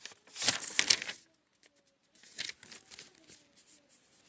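Rustling and scraping handling noise close to a phone's microphone, loudest for about the first second and a half, then much quieter with only faint scattered rustles.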